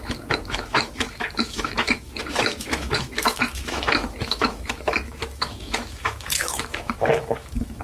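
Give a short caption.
Close-up eating of a flaky layered Mont Blanc pastry with a sugar-glazed top: crisp crunching and chewing.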